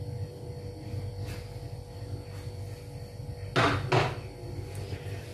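Two short sharp knocks less than half a second apart, about three and a half seconds in, over a faint steady hum.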